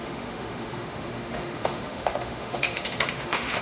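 Light clicks and taps from a paper trimmer and kraft cardstock being handled during a cut, coming as a quick, irregular run of about eight in the second half, over a low steady hum.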